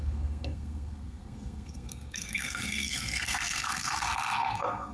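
Liquid poured from a stainless-steel carafe into a glass tumbler, a steady pouring stream lasting about two and a half seconds, starting a little over two seconds in and stopping just before the end.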